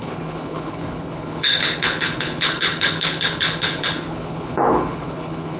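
A small glass bowl clinks against a metal mesh strainer about a dozen times in quick succession while Oreo cookie crumbs are tipped and shaken into the strainer. About a second later comes one louder knock with a short ring, as the glass bowl is set down on the table.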